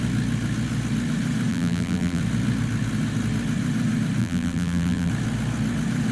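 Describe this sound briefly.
A vehicle engine running steadily with a low, even drone, without revving.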